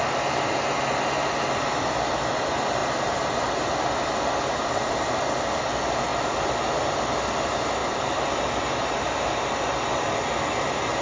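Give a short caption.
Handheld heat tool blowing hot air, a steady whirring rush of air that runs unbroken, used to melt and blend colored pencil on canvas.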